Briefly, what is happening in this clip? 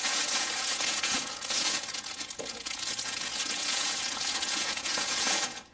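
A few short rustles.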